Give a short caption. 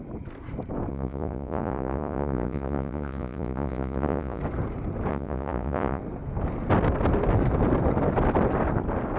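Wind buffeting the camera microphone while a mountain bike rolls fast down a dirt trail: tyre roar with frequent knocks and rattles over bumps.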